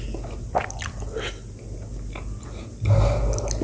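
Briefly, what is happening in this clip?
Close-miked chewing of soft idli soaked in sambar: wet, irregular mouth clicks and smacks.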